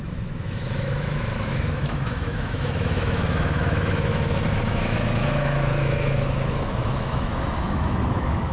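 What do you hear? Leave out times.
City street traffic.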